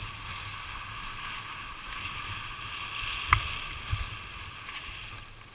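Skis sliding and carving on groomed snow, a steady swishing hiss, with wind rumbling on the microphone. A sharp knock about three and a half seconds in, and a dull thump just after.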